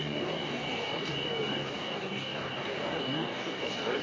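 UTVA Lasta 95 single-engine propeller trainer on its landing approach, its engine and propeller giving a steady drone with a thin high whine above it.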